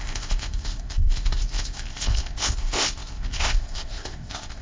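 A foil trading-card pack being torn open, its wrapper crinkling and tearing in irregular bursts, with a dull thump on the table about a second in.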